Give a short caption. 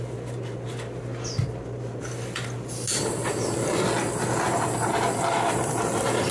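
Handheld butane torch passed over wet acrylic pour paint.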